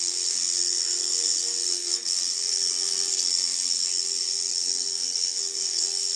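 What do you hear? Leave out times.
Electric tattoo machine buzzing steadily as its needle works into the skin, with a few brief dips.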